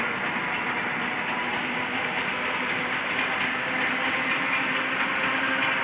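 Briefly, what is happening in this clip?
Electric multiple-unit commuter train running past on the next track: a continuous rumble and clatter of wheels on rails.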